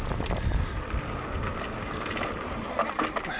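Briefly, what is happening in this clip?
Mountain bike riding along a dirt trail: knobbly tyres rolling over the ground, with a few sharp knocks from bumps, and wind rumbling on the microphone that swells and fades with speed.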